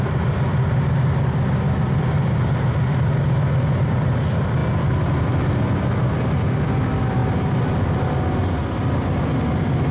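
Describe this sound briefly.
Diesel locomotives at the head of a freight train running under power as they approach.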